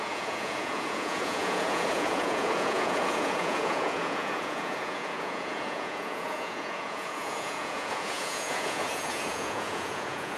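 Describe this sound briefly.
Freight train of double-stack container well cars rolling past at close range.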